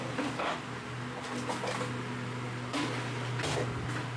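A few short clicks and knocks, the loudest near the end, over a steady low electrical hum.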